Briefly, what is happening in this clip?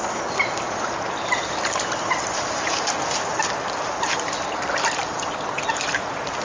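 A hooked mirror carp splashing and wallowing at the surface close to the bank: a scatter of small, sharp splashes over a steady hiss.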